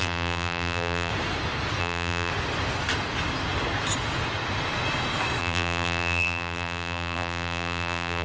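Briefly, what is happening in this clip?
Freight cars of a long, slow freight train rolling past: steel wheels clicking over rail joints, with wheel squeal as the train snakes through the junction.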